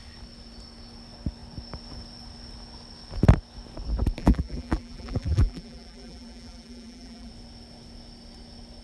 Soundscapes > Nature
Night summer Bugs in Ansan-si. South Korea.
Night and rain. Bugs and water drops. Ansan-si. South Korea.